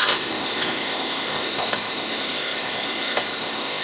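A few light clicks and taps of 3D-printed plastic parts as a wheel is pressed onto its axle, over a steady whirring machine hum with a thin high whine.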